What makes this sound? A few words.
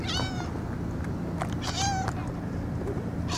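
cat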